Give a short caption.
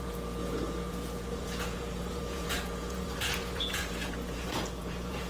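A metal serving spoon tapping and scraping in a disposable aluminium foil pan as lasagna fillings are spread, in a few sharp clicks and short scratchy bursts, over a steady electrical hum.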